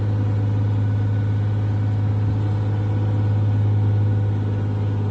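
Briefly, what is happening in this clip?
Steady low hum and rumble inside an S-Bahn train carriage.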